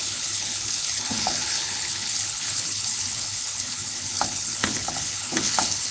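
Marinated beef pieces sizzling in oil in a frying pan, with a spatula stirring them and scraping and knocking against the pan a few times, mostly in the second half.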